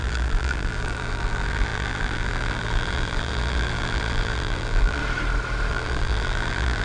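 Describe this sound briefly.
Ski-Doo snowmobile's Rotax 800R E-TEC two-stroke engine running steadily, with an uneven rumble of buffeting on the microphone underneath.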